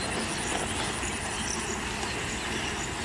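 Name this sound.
ambient noise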